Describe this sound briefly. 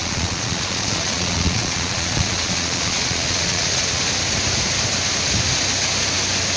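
Water rushing into a deep canal lock through the opened sluices as the lock fills.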